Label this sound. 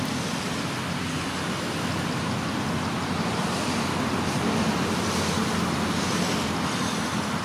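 traffic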